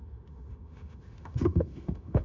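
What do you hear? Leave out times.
Gloved hands handling the new spin-on oil filter and brushing parts under the car: faint rustles and taps over a steady low rumble.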